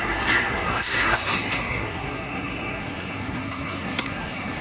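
Steady rumble of a swinging pendulum amusement ride running in a large indoor hall, with a few short louder sounds in the first two seconds and a single click about four seconds in.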